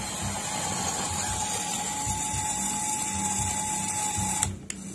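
Small electric motor and gearbox of an RC miniature truck whirring steadily as it drives, with a thin high whine; the whine stops sharply with a click near the end.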